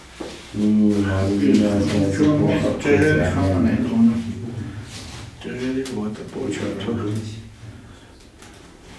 Vank, Arménie - Praying in the monastery
After a terrible storm, some farmers went on the top of this volcano. There's a monastery and they came to pray. This recording is the time they pray inside the church. As you can hear, there's no celebration. They simply light candles and say good words to the holy virgin. Their manner to pray is completely simple.
Armenia, September 2018